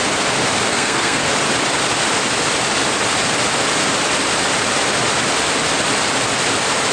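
Small waterfall splashing over rock ledges into a pool: a steady, even rush of falling water.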